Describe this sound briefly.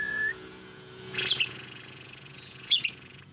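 Lovebird ngekek.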